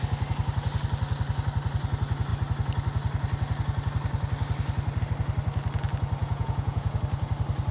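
Quad (ATV) engine idling steadily, an even, rapid low putter that holds the same pace throughout.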